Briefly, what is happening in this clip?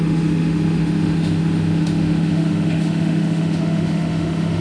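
Steady motor hum, unchanging in pitch and level, with a few faint light clicks.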